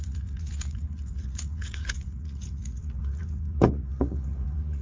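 Metal fishing pliers and hook clicking and clinking as a hook is worked out of a small bass's mouth, with a sharp knock about four seconds in. A steady low hum runs underneath.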